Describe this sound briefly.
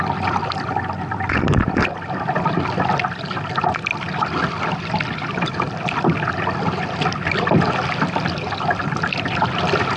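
Water trickling and dripping off a kayak paddle and splashing lightly at the hull as a kayak is paddled across a calm lake, with many small drips and splashes throughout.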